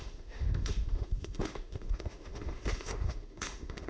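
Irregular clicks, taps and low bumps of hands working inside the open carriage of an HP DeskJet printer, cleaning its cartridge contacts. The sharpest tap comes about two seconds in.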